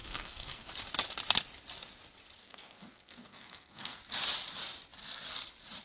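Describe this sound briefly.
A hand scraping and brushing dry soil and leaf litter on the ground, in repeated rasping sweeps.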